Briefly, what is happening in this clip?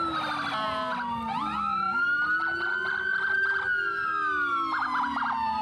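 Several police escort sirens sounding at once, their wails rising and falling out of step with one another. Bursts of rapid yelping cut in now and then.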